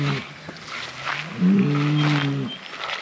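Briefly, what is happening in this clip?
A bull bellowing.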